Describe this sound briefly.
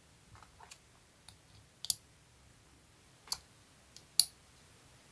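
Scattered light clicks and taps of small metal parts being handled while a JBL 035Ti tweeter is put back together, including an Allen key working on its faceplate screws. About ten irregular clicks.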